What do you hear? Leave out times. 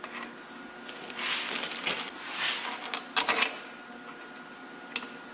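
Hand-fitting steel bolts with copper washers into a tractor transmission cover.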